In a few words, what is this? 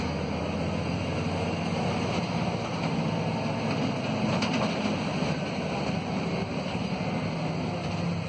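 bus engine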